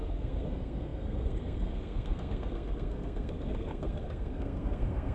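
Wind rushing over the microphone of a camera held out on a pole during a tandem paraglider flight: a loud, steady, low rumbling noise, with a small tick about four seconds in.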